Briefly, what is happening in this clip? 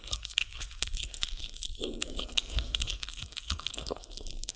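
Kitten chewing and gnawing on a raw chicken drumstick, picked up close: a continuous stream of small wet, crunchy clicks and bites.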